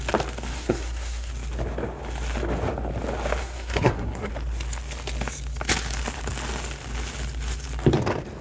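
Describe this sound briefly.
Reformed powder blocks crushed and crumbled in the hands: continuous gritty crunching and crumbling, with many sharp snaps as the pieces break and grind into loose powder.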